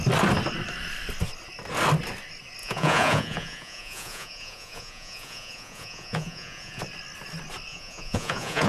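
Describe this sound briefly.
Crickets chirping steadily at night, with scattered loud knocks and thuds throughout.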